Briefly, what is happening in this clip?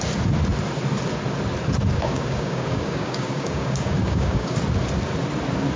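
Gloved hands working a thick ginger-garlic-green-chilli paste into raw chicken legs in a stainless steel bowl: soft wet handling and rubbing sounds over a steady fan-like hum.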